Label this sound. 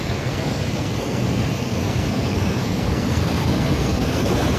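floodwater spray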